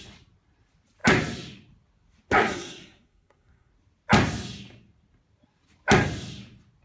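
Boxing punches landing on hand-held focus pads: a regular series of sharp smacks, about one every one and a half seconds, each ringing briefly in the room. The pad-holder is feeding the pads into each punch.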